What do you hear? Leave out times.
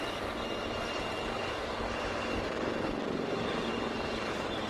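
HAL Dhruv helicopters in flight, their rotors and turbine engines giving a steady low thrum with a constant hum.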